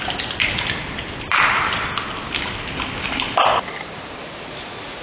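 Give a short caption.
Scattered light clicks and ticks.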